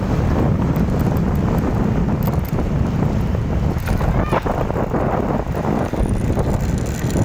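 Wind buffeting a phone's microphone on a moving motorcycle, with a steady low rumble from the ride.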